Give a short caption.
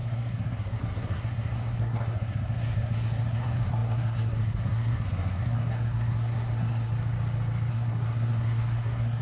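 Car engine running with a steady low hum as the sedan rolls in and idles.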